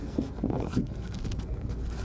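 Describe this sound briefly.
Scattered knocks and clicks of a small snapper being handled and unhooked aboard a plastic kayak, over steady wind noise on the microphone.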